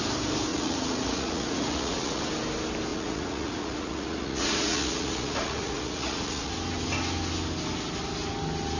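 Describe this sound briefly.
Water spraying from the nozzles of an NCS/Ryko Radius touchless car wash and raining onto a car, over the steady hum of the wash's pump machinery.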